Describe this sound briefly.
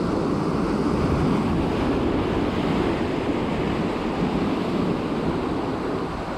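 Sea surf washing in on a rocky shore, with wind buffeting the microphone; the noise swells and eases as the waves come in.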